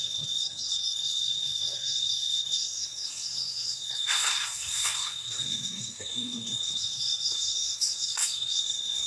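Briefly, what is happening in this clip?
Night insects chirping in a steady, fast-pulsing high chorus, with a few sharp clicks scattered through it.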